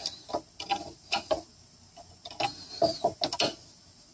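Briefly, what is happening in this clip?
Irregular small clicks and taps of tweezers and a soldering iron working wires against the player's metal chassis.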